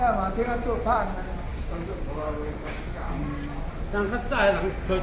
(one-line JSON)
{"title": "Nanfang-ao, Yilan county - In the temple", "date": "2013-11-07 11:43:00", "description": "In the temple, 're Chatting while eating old people, Zoom H4n+ Soundman OKM II", "latitude": "24.58", "longitude": "121.86", "altitude": "11", "timezone": "Asia/Taipei"}